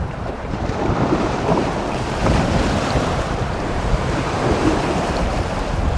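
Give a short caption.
Sea surf washing along with wind blowing across the microphone.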